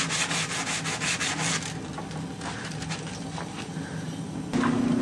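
Hand sanding of polyester gelcoat on a fiberglass Laser daggerboard with 220-grit sandpaper wrapped around a small wooden block: quick, even back-and-forth strokes, softer after about two seconds. Near the end a steady low hum starts.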